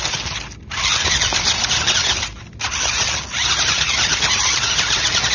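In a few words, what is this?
RC truck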